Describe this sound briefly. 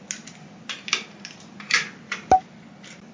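Scattered light taps, knocks and plops of small objects being handled and set down in a small room, two of them sharp clicks with a brief ring, over a faint steady low hum.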